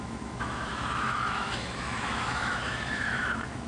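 Felt-tip marker drawing a long line on thick paper: a faint, steady scratchy hiss for about three seconds, starting about half a second in and stopping shortly before the end.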